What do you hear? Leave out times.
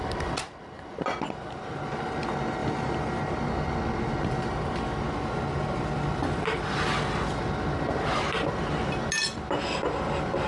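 A metal spoon and a drinking glass being handled on a table: scattered clinks and knocks, a few with a short glassy ring, over a steady low hum.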